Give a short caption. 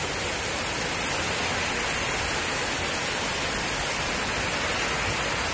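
Steady rain falling in a thunderstorm.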